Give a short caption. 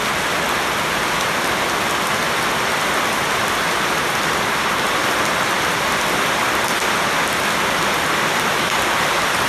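Steady rain falling onto standing water on paving and onto leafy shrubs: an even hiss with scattered drop ticks.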